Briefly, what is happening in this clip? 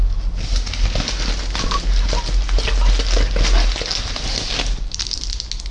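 Crinkly red plastic bag being crumpled and handled close to the microphone.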